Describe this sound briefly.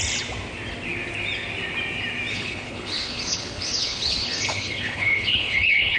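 Songbirds chirping and singing in bouts of quick, high, arching notes, over a faint steady outdoor background.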